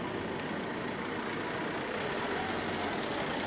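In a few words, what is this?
vehicle engine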